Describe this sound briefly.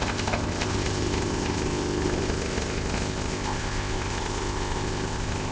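EGN EG360 mini skid steer's engine running steadily under throttle as the tracked machine drives up to and onto the trailer ramps for loading, its pitch dipping and rising a few times as the hydraulics take load.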